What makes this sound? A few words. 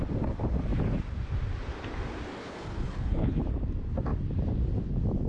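wind noise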